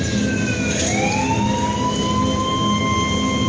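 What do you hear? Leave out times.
Emergency-vehicle siren wailing over loudspeakers, as the soundtrack of a projected film.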